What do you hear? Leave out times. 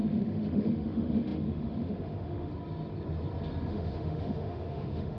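London Underground Central line train (1992 stock) heard from inside the carriage: a steady rumble of wheels and motors.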